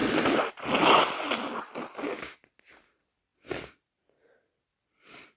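A person with a head cold letting out forceful, wet nasal bursts: a short one about a third of half a second in, then a longer one of nearly two seconds, followed by three brief quieter ones.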